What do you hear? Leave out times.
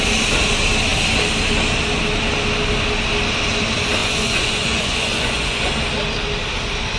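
Kintetsu electric train running along the tracks, with steady rolling noise and a faint steady hum.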